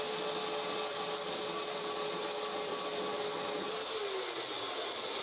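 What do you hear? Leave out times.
Parkside PMB 1100 A1 metal-cutting bandsaw.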